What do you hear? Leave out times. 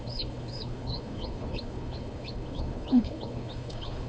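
Newly hatched chick peeping.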